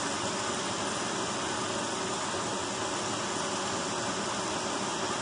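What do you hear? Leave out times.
Steady hiss from a stovetop frying pan of chicken and green pepper pieces on a gas burner.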